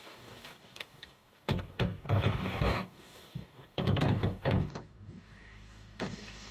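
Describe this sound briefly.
Knocks, thuds and clattering of plastic storage bins and gear being loaded into a Jeep's open rear cargo area. The knocking comes in several spells.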